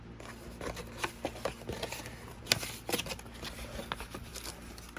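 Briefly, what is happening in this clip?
A thin plastic bag and a folded paper instruction leaflet being handled and unfolded by hand: scattered rustles, crinkles and light taps with quiet gaps between.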